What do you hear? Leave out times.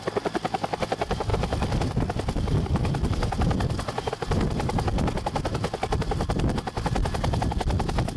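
Bell UH-1 "Huey"-type helicopter with a two-bladed main rotor hovering low and settling to land, its rotor beating in a fast, even chop.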